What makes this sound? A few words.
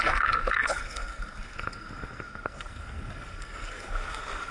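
water splash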